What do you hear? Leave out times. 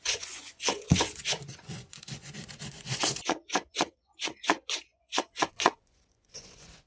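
Kitchen knife chopping vegetables on a plastic cutting board.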